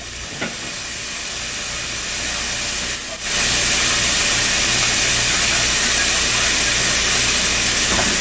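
Water running from a kitchen faucet into a sink, a steady hiss that gets louder about three seconds in and fades near the end. A few clicks and knocks follow as the faucet handle is worked.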